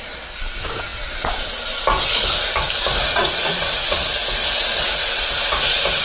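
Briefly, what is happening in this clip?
Minced garlic sizzling in hot oil in a stainless steel pot, stirred with a wooden spoon, with a few short knocks along the way.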